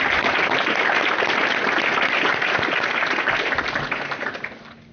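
Audience applauding, a crowd's clapping that dies away after about four and a half seconds.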